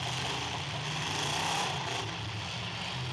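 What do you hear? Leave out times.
Several demolition-derby cars with eight-cylinder engines running and revving hard together, with repeated crunching crashes as they ram each other.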